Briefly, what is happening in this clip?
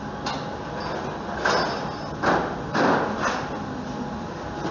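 Steady factory-floor hum with a handful of sharp clacks and knocks as parts are handled at an assembly jig.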